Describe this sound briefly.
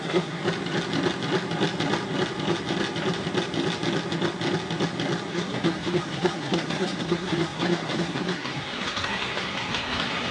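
Model G5 steam tank locomotive running on the layout's track while hauling four coaches up a bank: a steady mechanical running noise with fast, even clicking. Four coaches are probably one too many for it on the climb.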